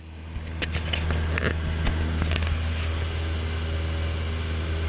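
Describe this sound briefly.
Single-engine light aircraft's piston engine and propeller running with a steady, even drone, heard from inside the cabin.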